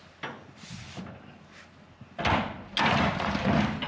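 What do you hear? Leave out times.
Steel shipping container's cargo doors being unlatched and swung open.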